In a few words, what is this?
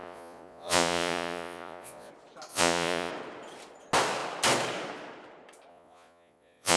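rifle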